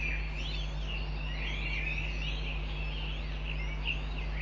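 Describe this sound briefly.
Northern goshawk chicks peeping constantly in a rapid stream of high, short cheeps, begging while the mother feeds them at the nest. A steady low electrical hum runs underneath.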